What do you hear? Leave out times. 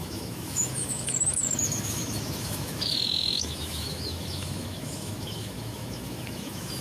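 Small birds calling.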